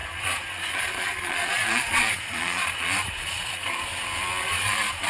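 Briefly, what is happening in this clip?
Honda CR125 dirt bike's two-stroke single-cylinder engine being ridden hard, its pitch climbing and dropping over and over with throttle and gear changes, with a few sharp knocks along the way.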